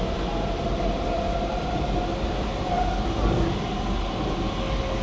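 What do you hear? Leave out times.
Stockholm metro train running, heard from on board: a steady rumble of wheels on rails with faint whining tones.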